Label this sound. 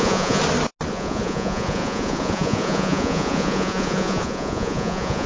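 bee swarm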